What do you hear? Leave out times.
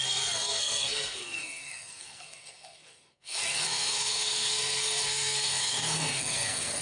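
Electric drill boring into a wooden cabinet frame, likely for a keyed cabinet lock.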